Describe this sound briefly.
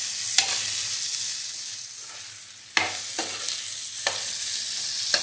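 Soya chunks and capsicum sizzling in a nonstick frying pan with a steady hiss, stirred and tossed with a spatula that scrapes and knocks against the pan several times at irregular intervals.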